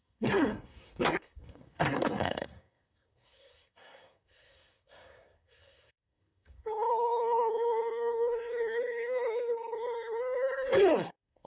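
A man's voice grunting in short bursts with a few sharp thuds, then a long held wail of about four seconds on one steady pitch that drops away at the end.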